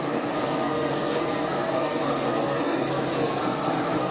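Homebuilt propane-fuelled jet engine running steadily: a loud, even rushing noise with no change in pitch or level.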